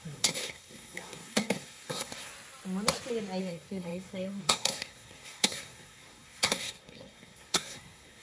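Metal spatula stirring lotus strips and pork in a steel wok, clinking sharply against the pan about once a second over a steady sizzle of frying.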